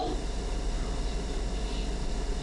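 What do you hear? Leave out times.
A person's voice making wordless groaning sounds.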